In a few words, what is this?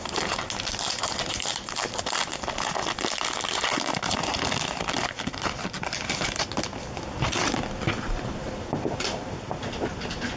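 card pack wrapper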